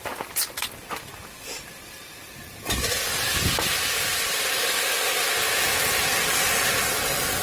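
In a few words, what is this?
sizzling pot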